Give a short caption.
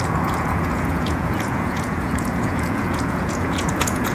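An opossum eating yogurt: steady wet chewing, with many small clicks of its mouth.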